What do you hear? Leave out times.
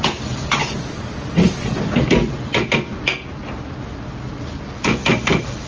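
A metal ladle clanks and scrapes against a large wok in irregular bursts as spaghetti is stir-fried over a gas burner, with a steady burner rush and sizzle underneath.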